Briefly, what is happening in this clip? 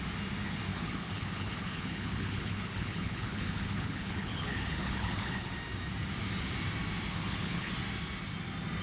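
TOS Kuřim FRF 300-V/A6 gantry milling machine running.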